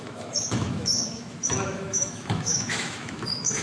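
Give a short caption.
Basketball game on a hardwood gym floor: a string of short, high sneaker squeaks as players run and cut, among the thuds of the ball bouncing and players' footfalls.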